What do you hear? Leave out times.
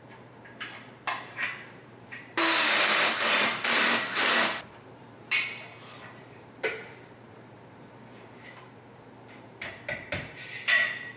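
Metal bed-frame parts handled by hand.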